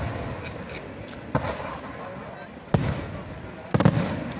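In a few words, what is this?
fireworks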